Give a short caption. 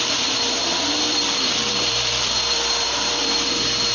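Bissell PowerForce Helix upright vacuum cleaner running steadily as it is pushed over carpet, with a thin high whine over the motor's rush.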